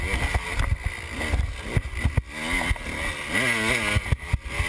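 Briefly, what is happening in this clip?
KTM enduro dirt bike engine being ridden, its pitch rising and falling with the throttle, with frequent knocks and rattles from riding over rough ground.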